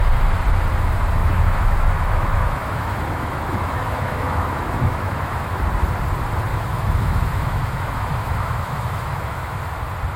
ruis van de A44
background noise of the highway